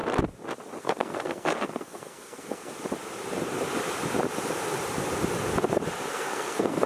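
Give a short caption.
Strong typhoon wind buffeting the microphone over heavy surf breaking against the breakwater.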